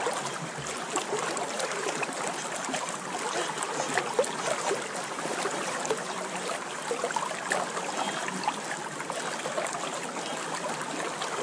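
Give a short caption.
Shallow creek water running steadily over stones, with the sloshing of a plastic gold pan being swirled and dipped in the water as gravel is panned down.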